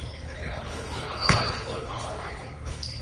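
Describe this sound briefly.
Indoor volleyball play in an echoing gym.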